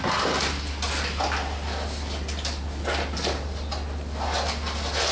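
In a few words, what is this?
metal bowl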